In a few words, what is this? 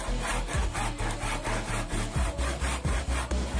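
hand saw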